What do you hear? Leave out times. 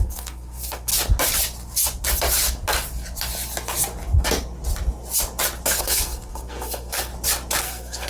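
Tarot and oracle cards being shuffled by hand and dealt onto a wooden table: an irregular run of crisp card snaps and taps, coming in bursts with short pauses between.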